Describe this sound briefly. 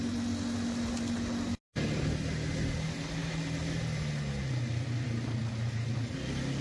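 ATV engine running while riding, its pitch climbing and dropping back several times as the throttle is opened and eased, over a steady rush of noise.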